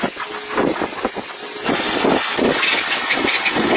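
Gravity-feed air spray gun hissing as it sprays paint onto a steel tractor fender; the hiss starts about two seconds in. Irregular short knocks run throughout.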